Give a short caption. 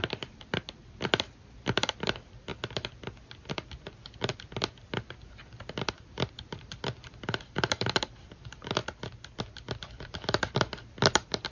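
Fingernails tapping rapidly on a plastic Garnier Fructis Style smoothing-milk bottle, in quiet runs of quick clicks broken by short pauses.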